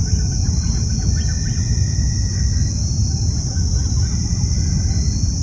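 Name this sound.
goose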